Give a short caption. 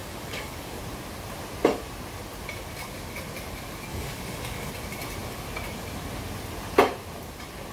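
Outdoor ambience.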